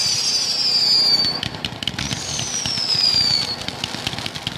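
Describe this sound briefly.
Fireworks display: three long high whistles, each falling in pitch, the first already under way, set among scattered pops and crackles from bursting shells and rising comets.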